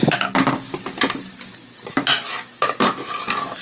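Handling noise from a WGP Autococker paintball marker being turned over on a wooden table: a few scattered metallic clicks and knocks, the sharpest about two and a quarter seconds in.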